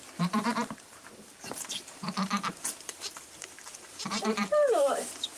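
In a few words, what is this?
goat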